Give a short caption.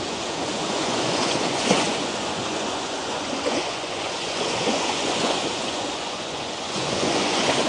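Small sea waves breaking and washing up a sandy shore.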